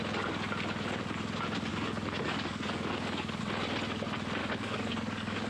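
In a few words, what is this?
motorcycle engine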